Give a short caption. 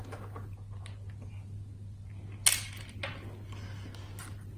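Small clicks and taps of fingers and parts on the plastic and metal inside an opened all-in-one computer as its Wi-Fi card is taken out.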